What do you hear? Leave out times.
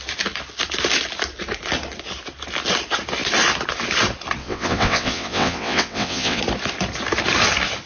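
A brown paper package being torn open and crinkled by hand: irregular bursts of tearing and rustling paper with short pauses between them.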